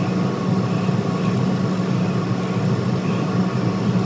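Steady low hum with a faint hiss, unchanging throughout: background room noise with no other events.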